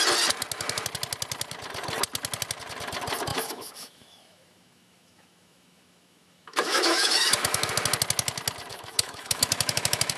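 Old single-cylinder Briggs and Stratton lawn tractor engine, with a one-piece Flo-Jet carburetor, started with a hand cupped over the carburetor intake as a choke. It fires and runs about four seconds, then dies away, then starts again about seven seconds in and keeps running.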